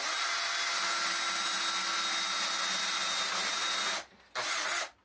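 Cordless drill drilling a vent hole through the metal lid of a paint can. A brief blip of the trigger comes first, then one steady run of about four seconds, then a short final burst about a second later.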